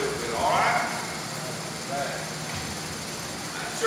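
A man's voice preaching, a short phrase about half a second in and a fainter one near two seconds, then only a steady hum of the hall.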